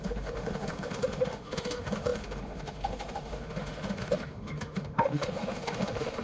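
Wire whisk clinking and scraping against a glass mixing bowl, whisking warm milk into a yolk-and-sugar custard base as it is poured in. Faint, continuous light clicking.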